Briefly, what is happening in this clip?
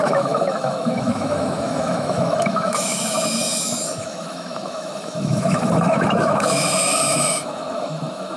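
Scuba regulator breathing underwater: a hiss on each inhale.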